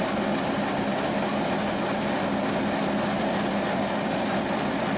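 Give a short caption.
Broad-gauge diesel locomotive engines running steadily, a continuous engine hum with hiss on top, as a diesel-hauled passenger train pulls slowly into the station beside a standing train whose locomotive is idling.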